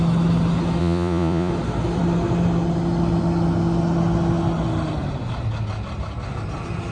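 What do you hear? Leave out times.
School bus engines accelerating as the buses pull away one after another.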